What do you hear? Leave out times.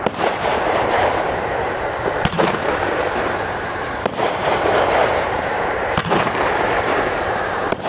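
Dominator Mammoth Strobe Red 10-shot fireworks cake firing.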